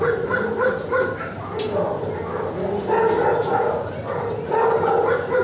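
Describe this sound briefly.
Dogs in a shelter kennel barking over and over, the barks coming in quick, irregular bouts and overlapping.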